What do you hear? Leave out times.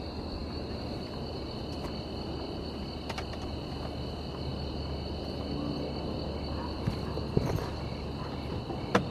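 Crickets chirring steadily at night, a continuous high-pitched trill, with a few faint clicks and taps.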